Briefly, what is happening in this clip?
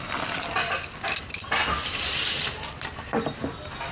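Cooked khesari (grass pea) dal being poured from the cooking pot into a stainless steel bowl, a steady splashing pour that starts suddenly.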